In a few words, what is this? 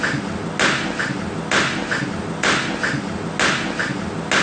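music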